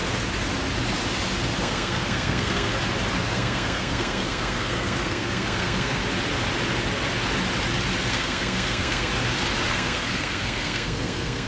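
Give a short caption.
Model trains running on a layout's track.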